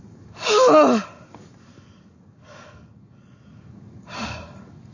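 A man's voice lets out a loud cry that falls in pitch about a second in, followed by a couple of hard, gasping breaths. He is out of breath from adrenaline.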